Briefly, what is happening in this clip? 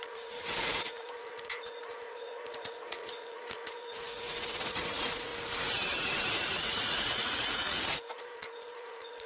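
Cordless drill boring into a steel bracket held in a bench vise.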